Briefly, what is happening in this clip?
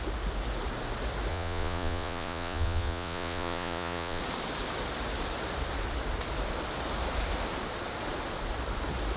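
Sea surf washing steadily onto a beach, with a low, wavering rumble underneath.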